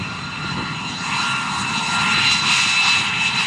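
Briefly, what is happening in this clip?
F-22A Raptor's twin F119 turbofan engines running at low power as the jet taxis on the ground: a steady jet rumble with a high turbine whine, growing louder.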